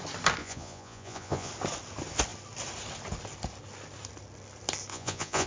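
Cardboard packaging being torn open and plastic wrapping crinkling as hands pull out wheel covers: irregular crackles and rustles with several sharp snaps.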